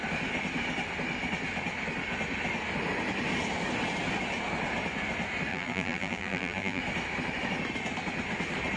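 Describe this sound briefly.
Indian Railways express train with LHB coaches passing at speed: a low rumble as the locomotive approaches.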